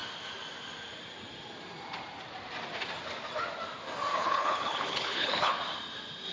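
First-generation Spark-Renault SRT_01E Formula E cars passing on track, their electric drivetrains giving a high, tram-like whine over tyre and road noise. The whine swells and rises in pitch about four seconds in, loudest just before the end.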